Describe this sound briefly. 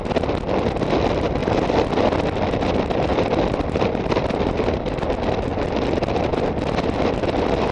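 Steady wind rushing over the microphone of a moving Aprilia Sportcity Cube 250 scooter, with its engine running evenly underneath.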